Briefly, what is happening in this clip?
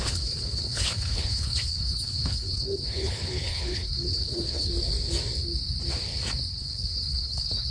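Steady high-pitched drone of insects such as crickets in a bamboo grove, with faint rustling steps over dry bamboo leaf litter.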